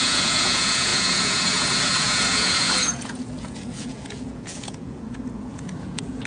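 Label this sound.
faucet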